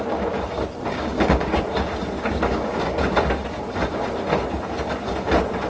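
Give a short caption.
Whirlpool Duet WFW97HEDC front-loader turning its drum through one main-wash tumble: the direct-drive motor hums steadily while wet towels and water slosh and thud as they drop.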